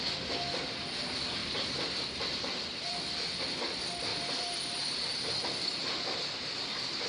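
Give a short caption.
Container freight train passing close by.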